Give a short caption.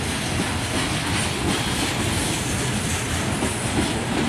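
A Norfolk Southern coal train's hopper cars roll past close by: a steady heavy rumble with the clickety-clack of steel wheels over the rail joints and scattered sharp clicks.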